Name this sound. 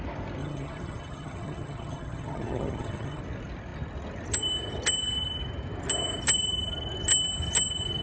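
bicycle bell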